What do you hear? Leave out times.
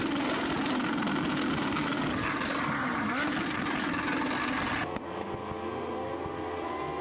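Motorcycle engines held at high revs during burnouts, a steady hard-running engine note with small wavers in pitch.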